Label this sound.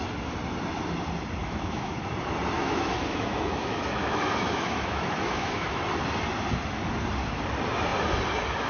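freight train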